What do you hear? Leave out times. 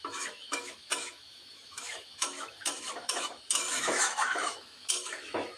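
Metal spatula scraping and knocking against a metal kadai while stirring a thick egg and potato curry, in quick, irregular strokes.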